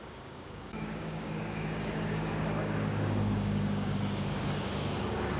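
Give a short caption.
Road traffic noise.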